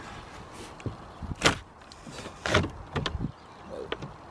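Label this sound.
roof vent hatch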